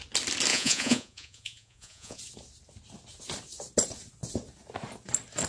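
Clear plastic wrapping crinkling loudly as plastic screw bins are handled, then lighter rustles and small knocks as the fabric tool bag is handled and opened.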